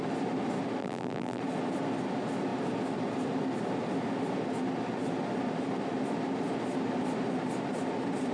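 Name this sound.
background hum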